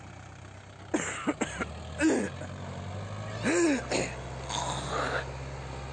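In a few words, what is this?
tractor engine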